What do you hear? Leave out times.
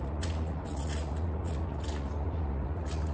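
A person slurping and chewing instant noodles eaten with chopsticks.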